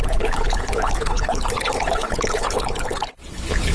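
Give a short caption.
Water pouring and trickling, with many small crackles, starting abruptly.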